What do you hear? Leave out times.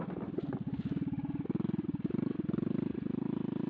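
Motorcycle engine running as it is ridden along a rough dirt trail, its pitch rising and falling with the throttle. Occasional knocks and rattles from the bike jolting over the bumpy ground.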